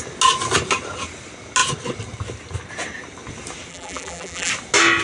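Steel tongs clinking and knocking against a steel cooking pot while boiled potatoes are lifted out of it. There are a few sharp metallic clicks with short ringing; the loudest knock comes about four and a half seconds in.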